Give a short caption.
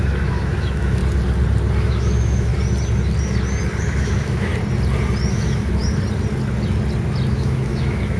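Steady low wind rumble on the microphone while cycling along the seafront.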